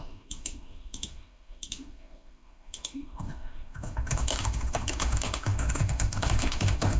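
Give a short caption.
Computer keyboard typing: scattered keystrokes.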